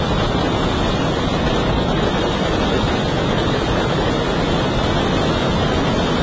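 A burning Ravana effigy with its firecrackers going off, heard as one steady, dense rush of crackling noise over the din of a large crowd.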